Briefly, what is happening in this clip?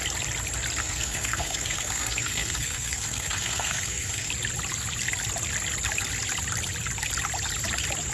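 Shallow rocky stream trickling and splashing steadily over a low step of stones.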